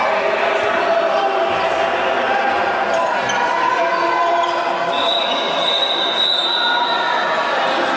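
Indoor handball game in an echoing sports hall: a ball bouncing on the court under a steady hubbub of players' and spectators' voices. About five seconds in, a steady high tone joins and holds to the end.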